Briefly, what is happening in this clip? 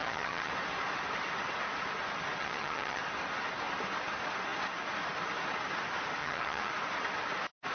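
Steady rain falling, drops pattering and splashing on a metal railing.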